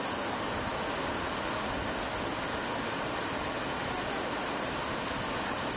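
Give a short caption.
Waterfall pouring into a plunge pool: a loud, steady rush of falling water.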